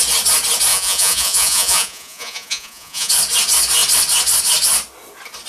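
A thin hand file rasping back and forth on a small brass part, cutting a half-round recess. Quick strokes for about two seconds, a pause of about a second, then a second run of strokes.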